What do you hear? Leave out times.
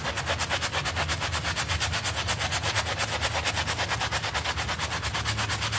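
Stiff plastic-bristled scrubbing brush working shampoo foam into a small carpet sample: fast, even back-and-forth rasping strokes.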